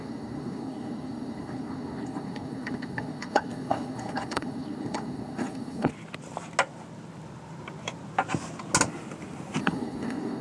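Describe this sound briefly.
Irregular small clicks and knocks of hands handling parts and wiring in an opened stair lift carriage.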